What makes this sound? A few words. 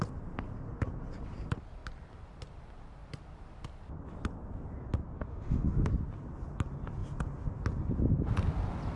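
football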